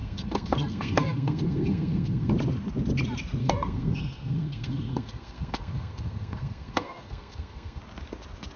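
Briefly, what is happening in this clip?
Tennis rally on a hard court: a series of sharp pops and knocks as the ball is struck by rackets and bounces, over a low murmur of voices.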